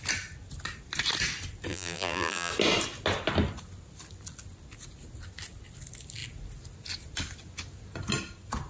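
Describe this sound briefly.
Hands handling soft clay and plastic cases: sticky tearing and crackling as clay is pulled apart, with sharp clicks of plastic. The sounds come thick and fast.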